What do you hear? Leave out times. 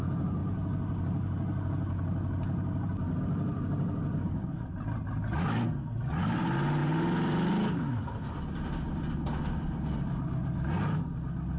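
Demolition derby car's engine, exhausting through open stacks in the hood, loud from inside the stripped cab.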